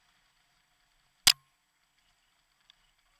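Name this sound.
mountain bike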